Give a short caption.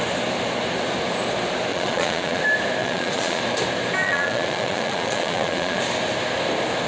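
Loud, steady mechanical rumble and clatter.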